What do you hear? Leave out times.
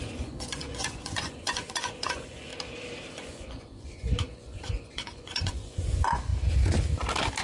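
A spoon clinking and scraping against food containers as cat food is dished out.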